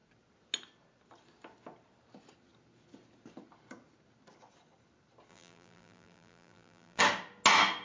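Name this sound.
hammer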